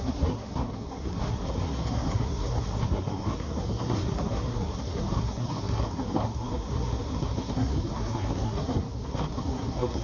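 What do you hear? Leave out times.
Narrow-gauge steam locomotive and train running on 2 ft gauge track, a loud steady noise of wheels on rail with some steam hiss, partly inside a stone tunnel.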